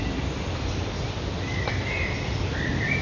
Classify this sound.
Soundscapes > Nature